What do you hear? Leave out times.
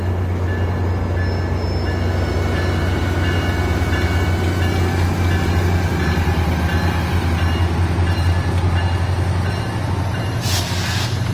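MARC commuter train's diesel locomotive running with a deep steady hum.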